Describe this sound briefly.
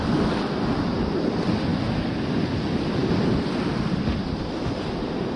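Whitewater river rapids rushing and churning close around a kayak, a loud steady roar with water splashing over the boat-mounted microphone.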